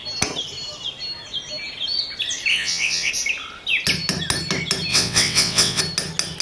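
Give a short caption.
Small birds chirping and tweeting.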